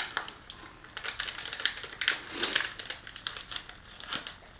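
Small drink-mix sample packets and a clear plastic bag crinkling and rustling as they are handled and packed, in a run of irregular crackles and ticks.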